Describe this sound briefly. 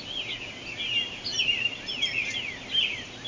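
Pre-dawn chorus of many songbirds singing at once.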